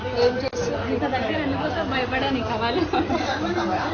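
People talking and chattering in Telugu, with a brief drop-out in the audio a little under a second in.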